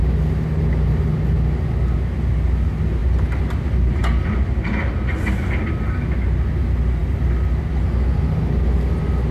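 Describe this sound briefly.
Tracked pile-driving rig working a steel pile into the ground.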